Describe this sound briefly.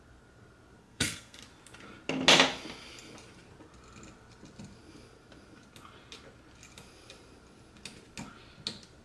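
Irregular small clicks and taps of hand tools, wires and a plastic electrical receptacle being handled while wiring an outlet.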